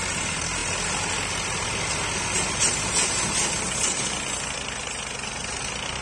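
Tractor diesel engines, a Massey Ferguson 240 among them, running steadily under heavy load while pulling a sugarcane-laden trailer.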